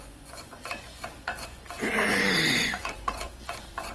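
Metal-on-metal clicks and rubbing from the threaded adapter and ram of a hydraulic cylinder in a bench pulling jig as the adapter is worked in by hand. About two seconds in comes a loud grating groan that falls in pitch over most of a second.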